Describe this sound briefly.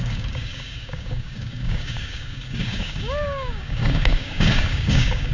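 Wild mouse roller coaster car running along its steel track, with a steady rumble and frequent knocks and rattles that come in louder surges.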